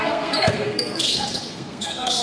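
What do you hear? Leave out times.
A basketball being dribbled and bounced on a hardwood gym floor, repeated thuds under continual shouting and chatter from players and spectators, all echoing in a large gymnasium.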